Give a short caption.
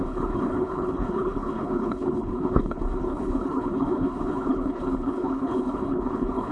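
Steady rolling noise of a vehicle moving down a paved road.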